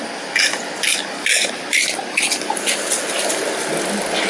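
A quick run of about six short, dry crunching sounds over roughly two and a half seconds, then only a low background.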